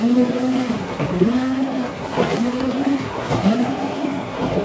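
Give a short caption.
Two-stroke Johnson outboard motor on a speedboat running hard.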